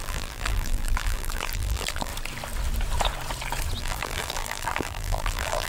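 Hands squelching and smacking as they rub a thick, wet spice marinade into raw poultry in a plastic basin: an irregular run of short, sticky clicks and slaps.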